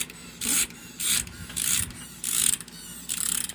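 Wind-up key of a Z Classic WindUps Christopher toy being turned by hand, its clockwork ratchet clicking in short bursts, about six turns in a row, each stroke a fraction of a second long, winding the spring.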